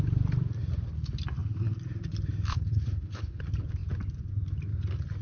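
People chewing and biting into food, with many short crunches and clicks from food, plates and utensils, over a steady low rumble.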